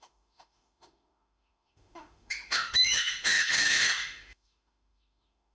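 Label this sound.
francolin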